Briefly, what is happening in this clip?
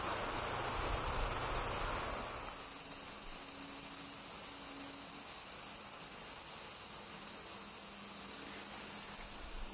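Steady chorus of insects, a high-pitched unbroken drone.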